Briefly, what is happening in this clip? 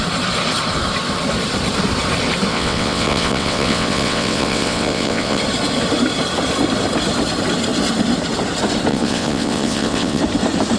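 The K1 Garratt, an articulated narrow-gauge steam locomotive, working a passenger train, with the running of the carriages on the rails.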